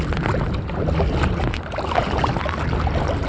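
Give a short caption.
Small boat under way on choppy sea: a steady low engine hum under the continual rush and splash of water against the hull.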